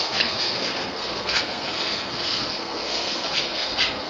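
Steady rushing storm noise from a tornado, wind and rain on the building, with irregular scratchy crackles.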